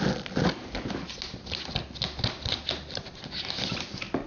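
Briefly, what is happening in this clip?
A fidget toy being worked against a hard surface: a run of irregular small clicks and taps.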